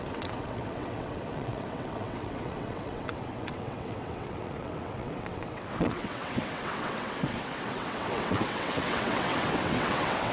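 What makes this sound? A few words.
wind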